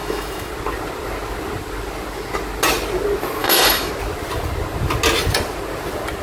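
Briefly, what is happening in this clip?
Irregular metal clinks and knocks: a small open-end wrench on hex nuts and the painted sheet-metal clock parts being handled.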